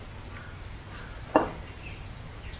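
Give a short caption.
Scattered small clicks and clinks of food being handled in a metal mixing bowl as chicken pieces, leaves and spice powder go in, over a faint steady high-pitched whine.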